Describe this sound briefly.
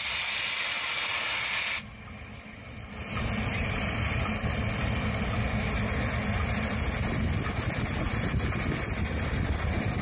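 Steam locomotive CP 2816, a 4-6-4 Hudson.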